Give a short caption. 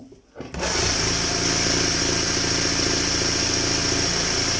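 Electric embroidery sewing machine running at speed, stitching over and over in one spot to build up a raised, padded petal filling.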